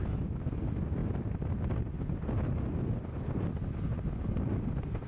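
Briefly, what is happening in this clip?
Motorboat under way, its engine running steadily under heavy wind buffeting on the microphone.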